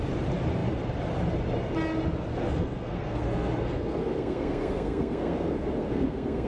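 Steady running rumble of a 1970s Japanese-built third-rail electric train, heard from inside the car as it rolls along the line, with a brief pitched tone about two seconds in.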